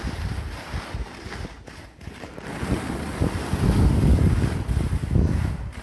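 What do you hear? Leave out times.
Wind buffeting a phone microphone carried by a downhill skier, with the hiss of skis sliding over groomed snow.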